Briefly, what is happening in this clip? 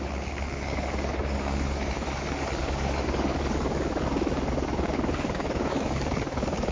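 Helicopter setting down close by.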